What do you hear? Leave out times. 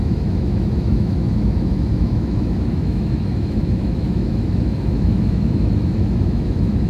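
Steady low rumble of a passenger airplane in flight, heard from inside the cabin, with a faint steady high whine above it.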